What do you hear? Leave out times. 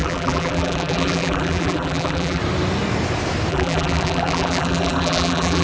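Steady road traffic, with cars and motorbikes passing on the roadway close by.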